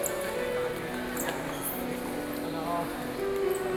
台灣台北市台大醫學院 - in the hospital
In the hospital, Piano Performance, (Sound and Taiwan -Taiwan SoundMap project/SoundMap20121129-2), Binaural recordings, Sony PCM D50 + Soundman OKM II
29 November 2012, 12:05